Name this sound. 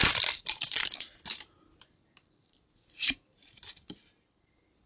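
booster pack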